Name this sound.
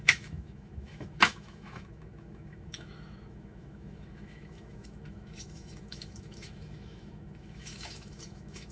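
fork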